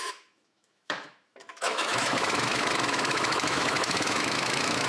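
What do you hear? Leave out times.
A 196cc Honda-clone single-cylinder OHV small engine, pull-started and firing on carburetor cleaner sprayed into the intake, which the mechanic uses because its main jet is probably clogged.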